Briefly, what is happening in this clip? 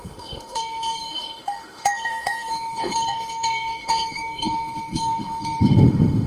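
Bells on grazing livestock clanking and ringing irregularly, with many overlapping clinks.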